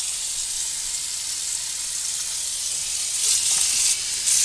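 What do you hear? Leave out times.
Kitchen faucet running at full flow into a stainless-steel sink, water spattering on the steel, as bleach solution is flushed through the camper's fresh-water lines.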